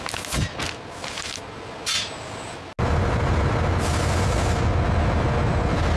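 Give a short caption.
Irregular sharp bursts of air hissing and clicks at a vacuum-bag hose fitting on a composite part.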